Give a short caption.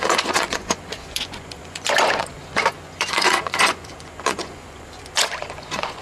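Metal RF coaxial adapters clinking and jangling together in irregular handfuls as they are scooped out of a plastic sifter basket and dropped into a pan of rinse water.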